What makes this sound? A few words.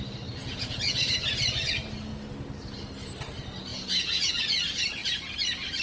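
parakeet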